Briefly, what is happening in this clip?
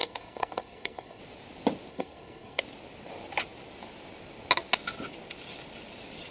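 Scattered light clicks and taps of small hand tools and metal parts being handled: pliers, a soldering iron and wire at work on an LED board.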